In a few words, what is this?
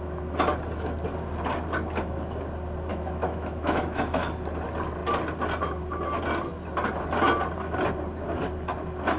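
hydraulic breaker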